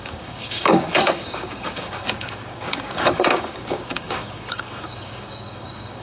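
Knocks and thumps on a wooden deck: two loud, sharp knocks about a second in, then a cluster of thumps around three and a half seconds in, as a dog lands on the boards.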